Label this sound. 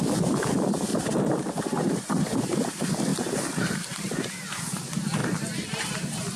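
voices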